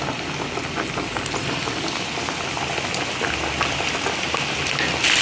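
Hot oil in a deep frying pan bubbling with a fine crackle, rising near the end to a louder, denser sizzle as a flour-coated chicken drumstick is lowered in to deep-fry.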